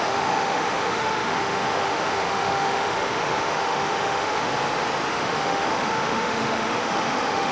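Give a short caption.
Steady interior noise of an R46 subway car: an even rushing hiss with several steady hums that hold level, with no sudden sounds.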